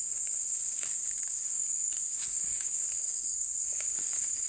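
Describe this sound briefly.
Loud, steady, high-pitched drone of forest insects, with a fainter insect call pulsing at a regular beat underneath.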